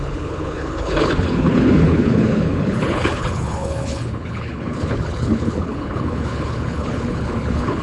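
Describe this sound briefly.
Peterbilt 320 garbage truck with an Amrep automated side-loader arm working at the curb: the natural-gas engine runs steadily under the hydraulic arm as it lifts and dumps carts. Sharp knocks are heard several times as the carts bang against the hopper, and short gliding whines come from the arm's hydraulics.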